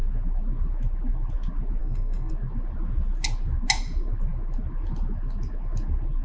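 Steady low machine hum. Faint light ticks sound here and there, and two sharp clicks come half a second apart about three seconds in.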